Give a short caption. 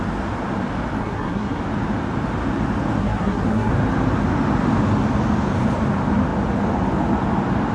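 Steady traffic on a busy multi-lane expressway: a continuous wash of tyre and engine noise that swells gently now and then as bunches of cars pass.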